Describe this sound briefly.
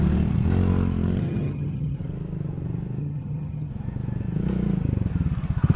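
Motorcycle engine running as the bike rides along, rising and falling in pitch a few times with the throttle.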